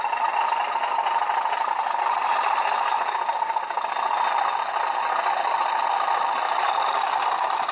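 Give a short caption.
DCC sound decoder in a Bachmann OO gauge Class 37 model playing a Class 37 diesel engine sound through the model's small built-in speaker, thin with almost no bass.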